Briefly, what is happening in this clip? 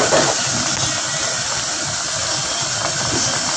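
Chicken feet adobo sizzling and bubbling in its sauce in an aluminium pan, with a few sharp clinks and knocks scattered through it.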